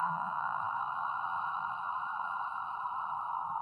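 A woman's long, steady exhale through the mouth, held for about four seconds as a paced Pilates breath out.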